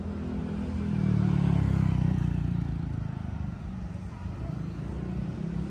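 Road traffic with a motor vehicle engine passing close. It grows louder for a second or two about a second in, then falls back into the steady traffic.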